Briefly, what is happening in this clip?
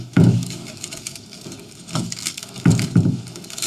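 Rustling and scraping of a braided cable sleeve and wires being handled and pressed into the aluminium rail channel of a laser engraver's frame, with small sharp clicks.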